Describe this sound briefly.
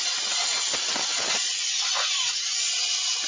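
Steady hiss of a fan running to clear tile dust, with a faint hum and a few light knocks as the porcelain tile is handled.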